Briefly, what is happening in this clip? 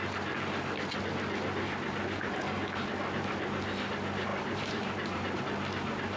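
Newborn husky puppies nursing, making scattered faint squeaks and clicks.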